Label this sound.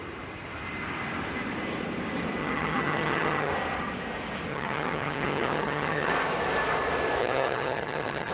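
jet airliner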